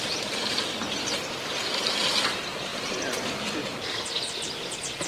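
Outdoor ambience with small birds chirping faintly, and a run of quick high chirps near the end.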